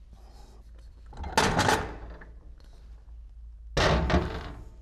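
Metal clanks as a pump's motor and metal motor adapter are lifted off the tie-rod studs and set down on a metal bench: a cluster of knocks with a short ring about one and a half seconds in, and another about four seconds in.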